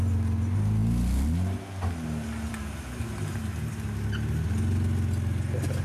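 Mazda MX-3's engine idling while still cold, with one short rev about a second in that rises and drops back, then settling into a steady idle.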